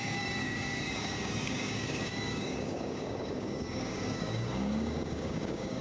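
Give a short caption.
Steady machine drone on a tuna fishing boat.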